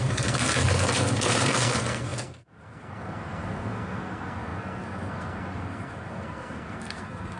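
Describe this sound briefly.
Rapid clicking and clatter of goods being handled at a shop checkout, over a steady hum.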